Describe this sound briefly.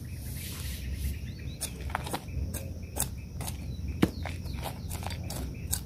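Soft, scattered scrapes and crunches of a small garden trowel digging and scooping potting soil into a plastic plant pot, over a low steady rumble.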